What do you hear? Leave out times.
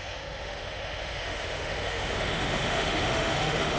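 GBRf Class 69 diesel locomotive, with its EMD 12-710 engine, approaching and passing at line speed with a short train of wagons.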